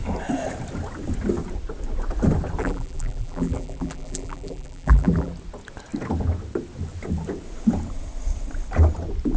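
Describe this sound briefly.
Lake water splashing and lapping at the side of a small boat as a walleye is brought in and lifted out by hand, with irregular low knocks and thumps.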